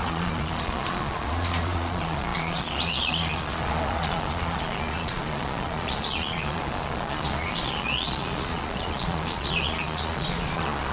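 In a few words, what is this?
insects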